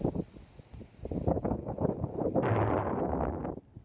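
Wind buffeting a phone's microphone in irregular gusts, with a louder stretch of rushing noise from about two and a half seconds in until shortly before the end.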